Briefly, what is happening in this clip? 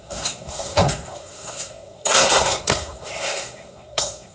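Knife work on a cutting board while a black porgy is filleted.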